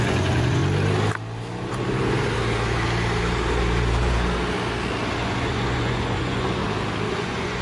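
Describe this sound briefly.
Street traffic.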